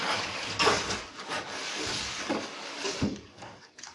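Polystyrene foam packing inserts rubbing and scraping against a cardboard box as they are pulled out, with a knock about a second in; the handling dies away near the end.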